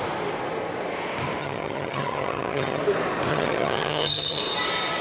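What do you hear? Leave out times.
Voices of spectators and players calling and shouting in a reverberant sports hall, with several sharp thumps of a volleyball being struck during a rally.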